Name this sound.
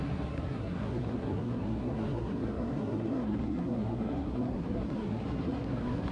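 car wash dryer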